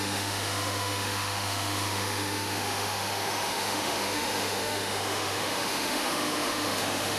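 Steady mechanical drone from an air vent blower: a low hum under a whooshing rush of air, with a few held tones, one of which drops out about six and a half seconds in.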